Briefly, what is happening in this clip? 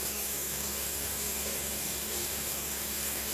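Large vertical band sawmill running steadily, with a low hum and a regular pulsing throb.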